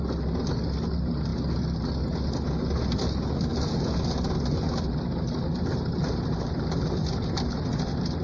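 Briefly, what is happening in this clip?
Car driving on a dirt road, heard from inside the cabin.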